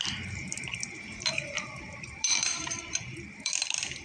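A metal spoon stirring a cornflour-and-water slurry in a glass bowl: wet swishing with a few sharp clinks and a short scrape of the spoon against the glass. A faint steady high whine runs underneath.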